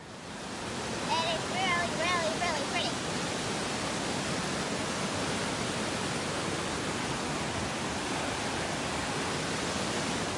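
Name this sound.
river rapids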